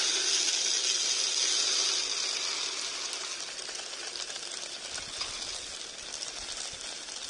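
Dry crushed grain pouring out of an upturned plastic bottle into a plastic dish: a steady hiss with fine patter that starts suddenly and fades over several seconds as the gravity feeder fills and the flow slows.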